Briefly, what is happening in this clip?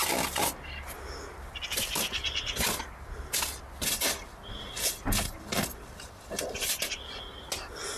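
Rubber balloon squeaking and bumping at irregular moments as a dog noses and mouths it.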